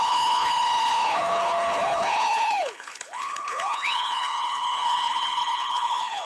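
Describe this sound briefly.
Audience cheering with long, high-pitched whoops.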